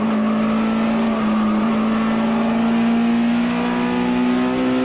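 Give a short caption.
Honda S2000 race car's inline-four engine heard from inside the cockpit at full throttle on track. Its pitch climbs through the gears, drops back at each shift, and falls away while braking for corners.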